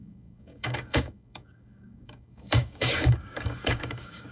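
Paper trimmer cutting a sheet of cardstock: a couple of sharp clicks about a second in, then a louder click and a short rasp as the blade slides through the card, followed by a few knocks.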